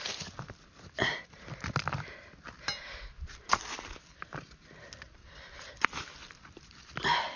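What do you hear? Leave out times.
A blue-handled digging bar jabbed and scraped into stony soil: irregular clinks and knocks of metal on stone, with scraping and loose dirt between strikes.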